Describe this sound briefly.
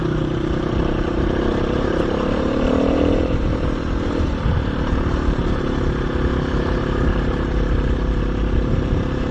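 KTM 350 EXC-F trail bike's single-cylinder four-stroke engine running at steady riding revs, heard from on the bike.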